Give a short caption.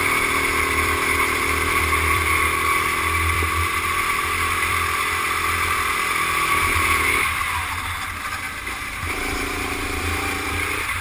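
Rental kart engine running hard down a straight, its note climbing steadily, with wind buffeting the helmet-mounted camera.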